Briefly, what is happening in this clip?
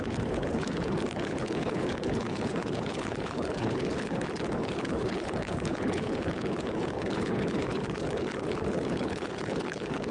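Steady wind rush over the microphone mixed with the running noise of a 2007 Triumph Sprint ST 1050 motorcycle cruising at a constant speed, with no changes of pace.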